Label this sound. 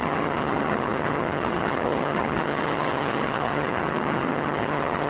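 model glider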